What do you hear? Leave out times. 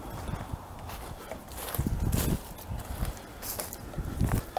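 Footsteps through dry fallen leaves on a forest floor: a few uneven steps.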